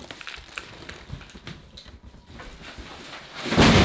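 Cardboard shipping boxes being knocked over and tumbling, with scattered light knocks and rustles, then a loud crash about four seconds in as they come down.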